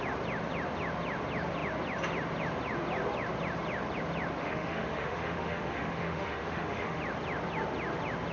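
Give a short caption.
Engines of heavy construction machinery running steadily.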